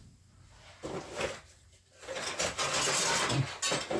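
Handling noises as objects are moved about off camera, the loudest a scraping, sliding noise lasting about a second and a half in the second half.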